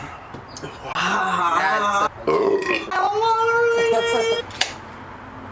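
A man belching after downing a glass of beer: a long, drawn-out burp in the middle, with a sharp click just after the start and another near the end.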